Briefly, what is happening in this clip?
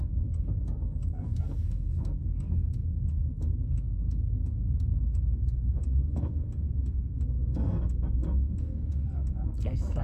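Steady engine and road rumble heard inside the cabin of a moving Chrysler car driving slowly.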